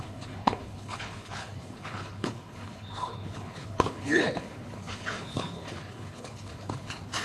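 Tennis rally: a ball struck back and forth with rackets, giving sharp hits about every one and a half seconds. A short grunt from a player comes on one shot about four seconds in.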